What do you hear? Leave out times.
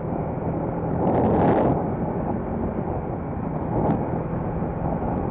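Motorcycle running at highway speed, with heavy wind rush on the camera's microphone.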